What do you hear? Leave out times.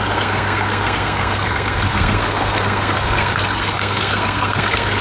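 Water trickling steadily into a koi pond, with a low steady hum underneath.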